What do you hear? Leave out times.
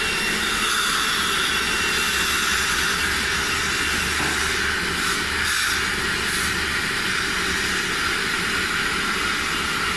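Dental suction hissing steadily as it draws air from the patient's mouth.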